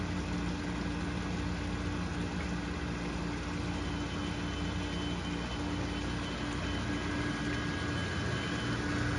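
Water pouring from overhead pipes into a plastics extrusion cooling tank, a steady splashing over the steady hum of the tank's electric circulating pump. The sound grows a little louder near the end.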